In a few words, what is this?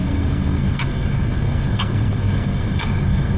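clock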